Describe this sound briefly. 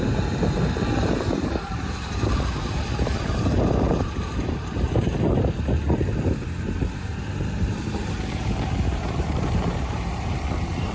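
Wind rumbling on the microphone over street noise as a small fire-and-rescue utility vehicle drives slowly past, its engine running.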